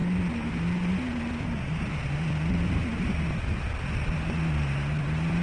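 Low drone of road traffic that holds one pitch for about a second, then steps or slides to another, over a steady hiss; it ends near the close.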